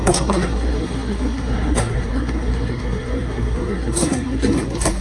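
Motor-driven mechanism of a 1934 Exhibit Supply Novelty Merchantman coin-operated crane running through its play cycle: a steady low hum of gearing with a few sharp clicks, cutting off shortly before the end.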